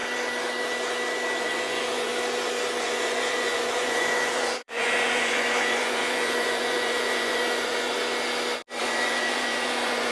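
Jupiter cordless 18-volt handheld blower running flat out: a steady rush of air with a constant high motor whine, broken for an instant twice.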